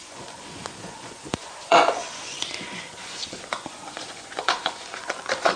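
Kitchen clatter: one sharp metallic clank with a short ring about one and a half seconds in, from the emptied tin can of diced tomatoes, then a scatter of light clicks and knocks as kitchen items are handled.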